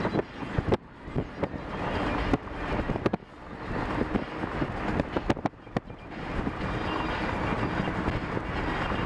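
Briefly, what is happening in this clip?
Car driving: steady road and wind noise, with occasional sharp knocks.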